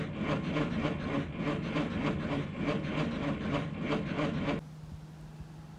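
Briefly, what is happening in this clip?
A Detroit Diesel 8V71 two-stroke V8, stone cold at 15 °F, cranking over fast on its starter without catching.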